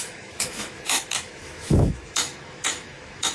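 Torque wrench ratcheting the long 17 mm engine-mount bracket bolt toward 40 lb-ft: about nine sharp clicks, a little over two a second, with a duller knock about one and a half seconds in.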